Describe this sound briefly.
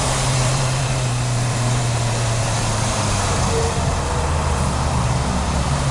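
Honda CB650R's inline-four engine running at low road speed, its pitch holding steady for stretches and sweeping down and back up a few times as the throttle is closed and opened again.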